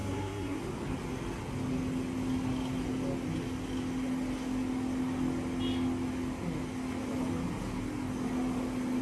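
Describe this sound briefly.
Steady mechanical hum over a background hiss.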